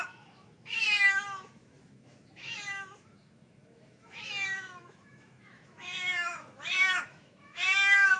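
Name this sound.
cat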